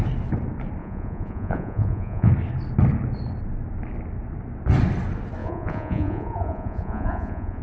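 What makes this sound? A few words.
basketball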